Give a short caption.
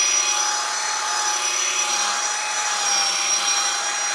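Electric sander running steadily on a black walnut mantel slab: a steady motor whine over the hiss of the pad on the wood, its pitch dipping slightly a couple of times.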